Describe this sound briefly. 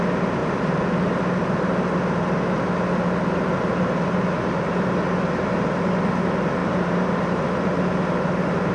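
Fire engine's diesel engine idling steadily, a heavy throbbing hum.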